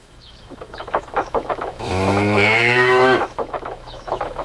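A cow mooing once, a long low moo about two seconds in that lasts over a second, followed by faint rapid knocking.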